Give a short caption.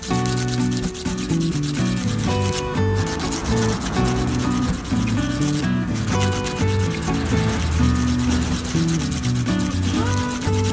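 Small disposable emery nail file rasping against a fingernail in quick back-and-forth strokes, its coarse side shaping the nail edge.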